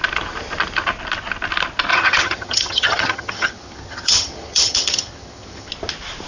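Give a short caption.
Irregular small clicks and metallic taps of a screwdriver working the bar-end screw out of a motorcycle handlebar, with the loose bar-end pieces clinking in the hand.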